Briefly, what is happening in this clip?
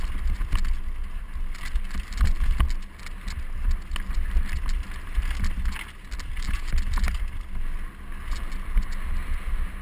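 Mountain bike riding fast over a rough dirt trail, heard through a bike-mounted GoPro HD Hero: a constant low rumble with frequent sharp knocks and rattles as the bike jolts over bumps.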